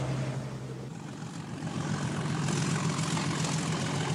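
Diesel train running past with a steady low engine hum; about a second in, a broader noise of the train moving close by comes in over the hum and carries on.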